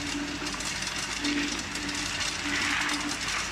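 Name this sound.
ice machine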